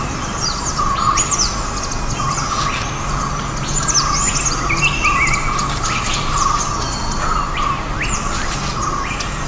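Forest ambience: many small birds chirping over an insect call that pulses about once a second, with a light background hiss.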